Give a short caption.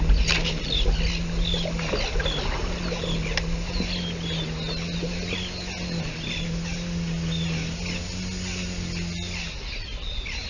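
Many small birds chirping and twittering, with wind rumbling on the microphone.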